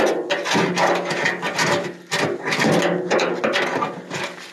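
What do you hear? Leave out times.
Rhythmic scrubbing strokes of a scourer on a foamy enamelled bathtub.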